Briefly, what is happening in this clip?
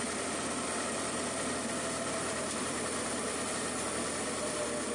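Single-engine piston Cessna's engine and propeller running at low, near-idle power during the landing rollout and taxi, a steady drone heard inside the cockpit.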